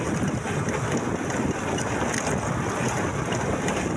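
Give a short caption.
Wind rushing over the microphone of a moving motorcycle, a steady, loud rush with the ride's road and engine noise blended in.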